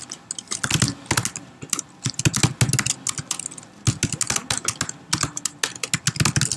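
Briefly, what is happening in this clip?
Typing on a computer keyboard: a quick, irregular run of keystrokes entering a line of Python code.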